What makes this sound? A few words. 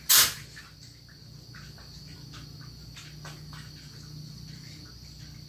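insects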